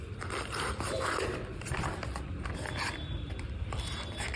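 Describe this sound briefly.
Small handling noises from unboxing earbuds.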